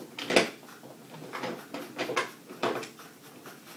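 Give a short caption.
Wooden toy trains and track pieces being handled and pushed: scattered, irregular light clicks and knocks of wood on wood.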